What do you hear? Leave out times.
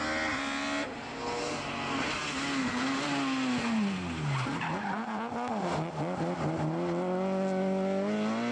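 Rally car engine on a tarmac stage: it comes off the throttle and its pitch falls as it slows for a tight corner, the tyres squeal as it slides through.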